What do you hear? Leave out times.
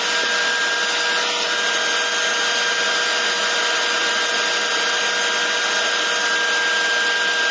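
Wood lathe running at steady speed, its motor giving a high, even whine, while sandpaper held against the spinning red cedar vase adds a soft rubbing hiss.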